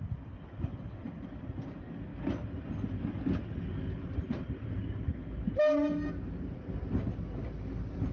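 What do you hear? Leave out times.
Class 42 Warship diesel-hydraulic locomotive running slowly past, its engines droning steadily, with scattered sharp clicks from the track.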